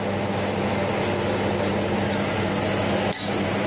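Steady machine hum of kitchen ventilation, with faint light ticks as roasted grated coconut is sprinkled onto the salad plate. A single sharp, ringing clink of ceramic crockery comes about three seconds in.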